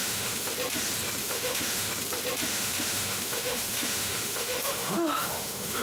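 Tabletop barbecue grill sizzling and crackling steadily, with a short voiced exclamation about five seconds in.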